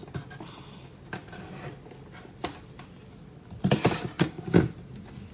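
Hard plastic plates clacking and knocking together as one is taken down from a stack: a couple of single clicks, then a cluster of knocks about four seconds in.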